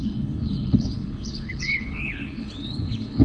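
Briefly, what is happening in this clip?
Many small birds chirping in quick, repeated short calls.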